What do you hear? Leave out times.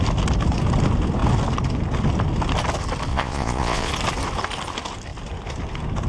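Downhill mountain bike clattering over a rocky trail: tyres crunching on loose stones, with a constant, irregular rattle and knocking from the bike.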